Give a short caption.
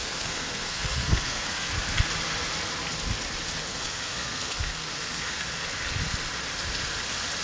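Heavy rain pouring down in a steady dense hiss, with a few brief low thumps along the way.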